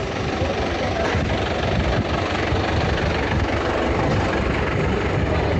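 Busy street ambience with a continuous low rumble of vehicle engines.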